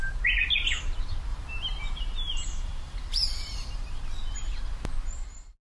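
Several wild birds chirping and whistling short calls over a low, steady rumble, with one sharp click about four and a half seconds in; the sound cuts off abruptly about five and a half seconds in.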